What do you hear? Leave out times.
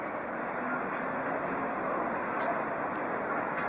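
Dense city traffic on a roundabout: a steady wash of car and coach noise mixed with a stream of bicycles.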